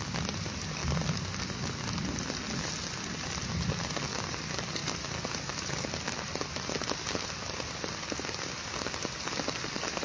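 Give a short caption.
Steady rain falling, a dense patter of many individual drops.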